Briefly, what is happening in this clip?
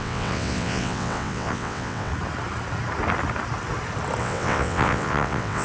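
Street traffic and wind rush heard from a moving motorbike.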